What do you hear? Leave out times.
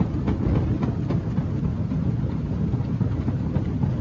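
Mobile jaw crusher running with large rocks packed in its chamber, the jaws crushing the stone: a loud, steady, heavy rumble without breaks.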